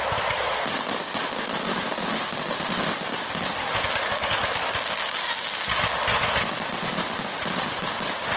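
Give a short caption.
Aerial fireworks shells bursting in rapid succession, a dense, near-continuous barrage of bangs and crackle with no pauses.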